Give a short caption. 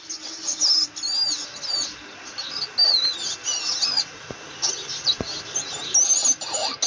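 Rats squeaking: rapid, high-pitched squeaks and chirps in busy spells.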